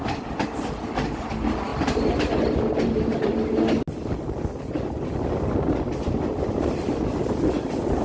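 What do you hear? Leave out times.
Passenger train running along the track, heard from an open carriage doorway: the wheels clatter over the rails.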